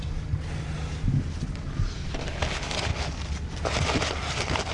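Crinkling aluminium foil and a rustling paper coffee filter as hands press the filter into a foil-lined plastic cup. The crinkling comes in irregular bursts starting a little over two seconds in.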